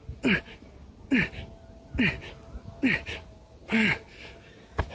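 A man's heavy, voiced exhalations, five in a row just under a second apart, each falling in pitch: hard breathing from the exertion of a burpee workout. A single sharp click near the end.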